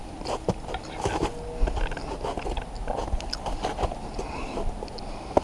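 Footsteps crunching on packed snow and ice, an irregular run of crisp crunches.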